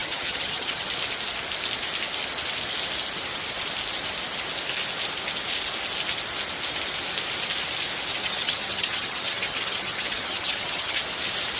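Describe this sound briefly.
Steady heavy rain falling, an even hiss made of countless fine drop ticks with no let-up.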